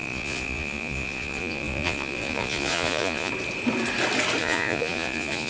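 Outdoor ambience with birds calling, over a steady high-pitched whine.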